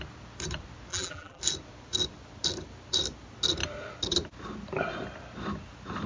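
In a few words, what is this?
oil pump valve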